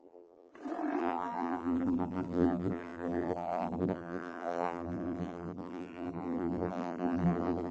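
A male lion and lionesses fighting, with loud roars and growls that start about a second in and go on without a break.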